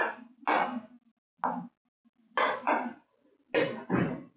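Spoon scraping and tapping against a stainless steel bowl in short separate strokes, about seven in all, as it smooths a ball of soft bread dough.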